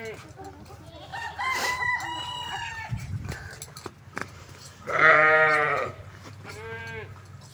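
A goat bleating several times in short calls, the loudest about halfway through, and a rooster crowing once about one and a half seconds in.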